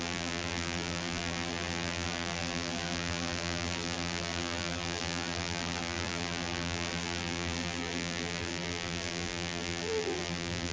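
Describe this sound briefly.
A large waterfall in heavy flow: a steady, dense rush of falling water that never lets up.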